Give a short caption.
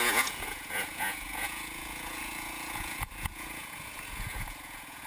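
Dirt bike engine running hard along a bumpy trail, its pitch rising and falling as the rider works the throttle and gears, with frequent knocks and clatter from the bike over rough ground.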